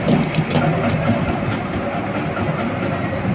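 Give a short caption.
Light clicks and rustles of thin wire leads being handled and twisted together on a fan motor's copper-wound stator, over a steady background noise. The clicks come in small groups.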